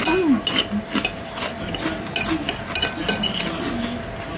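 Metal spoon scraping and clinking against a ceramic plate as the last of the food is gathered up: a run of irregular clinks and scrapes.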